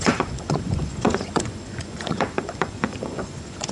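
Irregular sharp clicks and knocks of fishing gear being handled aboard a plastic kayak, the loudest about a quarter second in and another about a second later.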